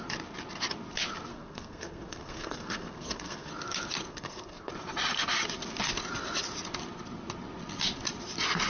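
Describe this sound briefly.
Pliers bending over the legs of staples pushed through thick fabric: irregular sharp metal clicks amid fabric rustling and scraping.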